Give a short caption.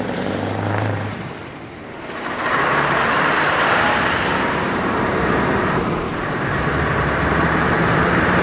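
Scania V8 trucks with open-pipe exhausts pulling away one after another, the engines rising and falling loudly as each revs and passes.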